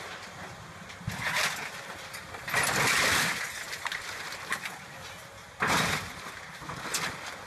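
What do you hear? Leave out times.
CAT hydraulic excavator running steadily while its bucket crushes and drags demolished building walls, giving four bursts of crashing and scraping debris.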